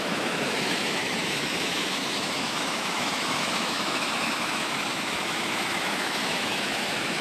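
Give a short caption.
A small rocky mountain stream rushes and splashes down a cascade of white water in a loud, steady noise.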